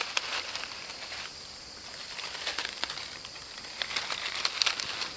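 Dry leaf-and-grass tinder catching fire and being tended by hand: scattered sharp crackles and rustles, denser about four and a half seconds in. A steady high buzz sits behind it.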